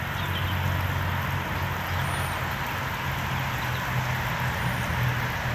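Light rain falling on shallow water, a steady soft hiss, over a steady low hum.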